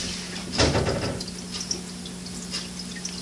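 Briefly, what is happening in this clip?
Small Meccano parts being handled and a bolt being screwed in on a tabletop: faint scattered clicks over a steady low hum.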